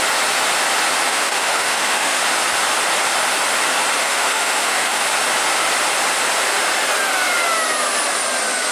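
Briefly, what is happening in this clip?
Small WR27-1 gas-turbine APU running steadily at full governed speed: a loud, even jet rush and whine.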